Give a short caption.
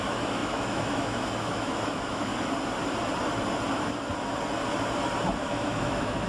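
Steady cabin noise inside a Boeing 757-300 airliner descending on final approach: an even rush of airflow and jet engines, with a faint steady hum.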